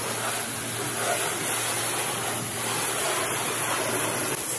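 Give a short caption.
High-pressure washer wand spraying water onto a car's engine bay and front bumper: a steady hiss of spray over a steady low hum.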